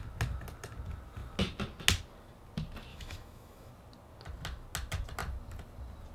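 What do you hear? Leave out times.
Hands working inside an opened Acer Aspire S3 ultrabook as the screws holding its battery are taken out: irregular small clicks and taps of tool and fingers on metal and plastic, over low handling thumps and rumble.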